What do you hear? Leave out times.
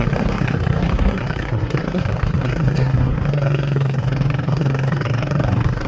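Go-kart engine running hard on a lap, heard from the driver's seat, its pitch rising and falling as the kart speeds up and slows for corners.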